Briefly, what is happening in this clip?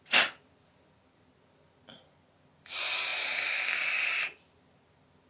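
A short breathy 'whew'.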